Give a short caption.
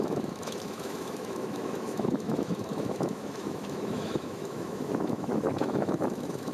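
Wind buffeting the microphone on a boat's open deck, in uneven gusts, over the boat's engine running underneath.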